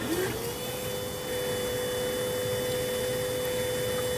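Small electric coolant pump of a Toyota Prius switching on with a click and spinning up, its pitch rising for about half a second, then running with a steady whine as it circulates coolant through the system being refilled and bled.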